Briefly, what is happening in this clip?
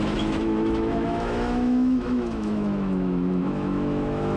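Honda S2000's naturally aspirated 2.0-litre four-cylinder engine, heard from inside the cabin at racing pace.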